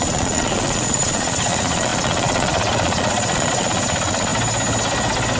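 Mi-8-type transport helicopter hovering low and close: loud, steady rotor beat and turbine noise, with a thin, steady high-pitched whine on top.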